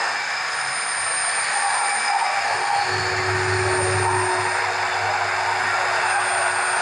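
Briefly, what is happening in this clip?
Hand-held immersion blender running steadily in a glass bowl, emulsifying egg, mustard and oil into mayonnaise.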